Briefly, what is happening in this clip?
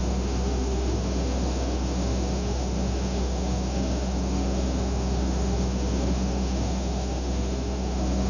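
Steady hiss of a compressed-air paint spray gun spraying continuously, over the steady low drone of the spray booth's extraction fans.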